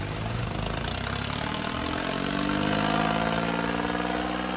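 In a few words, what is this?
tractor engine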